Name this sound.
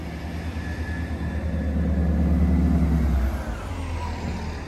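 train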